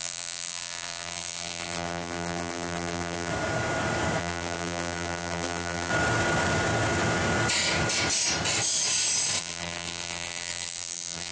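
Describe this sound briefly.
Abrasive cut-off wheel grinding into a metal foundry casting.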